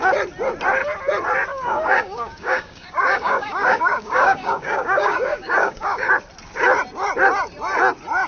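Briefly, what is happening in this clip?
Many sled dogs (huskies) barking and yipping at once in a dense, overlapping chorus of short, quick calls with no pause.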